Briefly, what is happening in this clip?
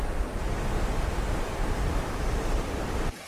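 Strong wind buffeting the microphone.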